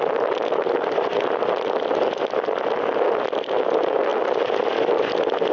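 Steady rushing noise of a bicycle riding on wet pavement: tyre hiss on the wet asphalt mixed with wind on the microphone.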